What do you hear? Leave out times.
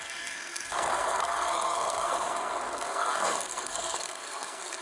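Stick-welding arc burning a 3.2 mm RB 6013 rutile electrode, a steady crackling sizzle as the bead is run.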